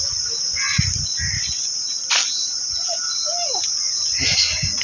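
Steady high-pitched drone of insects chirring, with a single sharp click about two seconds in and a few soft low thumps.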